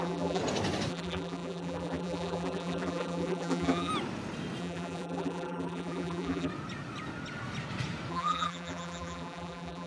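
Two short, high, arched animal calls, each rising then falling, about four seconds apart, over steady background noise.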